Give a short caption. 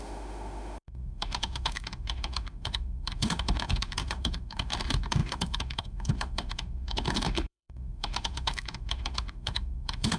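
Ballpoint pen writing on paper, sped up: a fast, dense run of short scratches and taps of the tip on the page over a faint steady hum.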